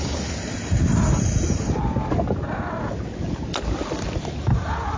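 Low wind and water noise around a small open boat, with a few sharp clicks: the loudest comes nearly three and a half seconds in and another about a second later.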